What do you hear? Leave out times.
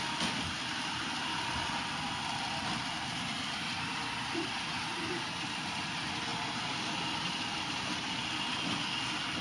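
iRobot Roomba robot vacuum running steadily across a hardwood floor, its motor and brushes giving an even whirring hiss with a faint high whine. A couple of light clicks are heard.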